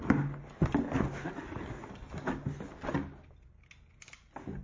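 A cardboard shipping box being opened by hand: flaps pulled back and paper handled inside, giving rustling with many short knocks and scrapes. It quietens about three and a half seconds in, with a few sharp taps near the end.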